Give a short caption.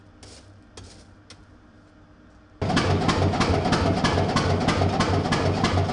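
Hand-lever bench shear cutting sheet steel.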